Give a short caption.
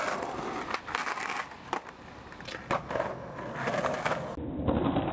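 Skateboard wheels rolling over concrete, broken by sharp board pops, clacks and landing impacts, in a run of short clips that cut suddenly from one to the next.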